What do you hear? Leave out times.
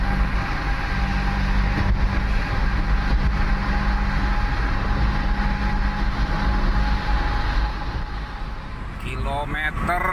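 Steady road and engine noise heard from inside a car's cabin while cruising at highway speed, a continuous low drone.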